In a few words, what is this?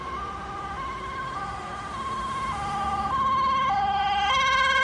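siren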